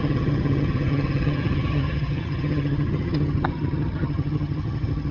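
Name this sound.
motorcycle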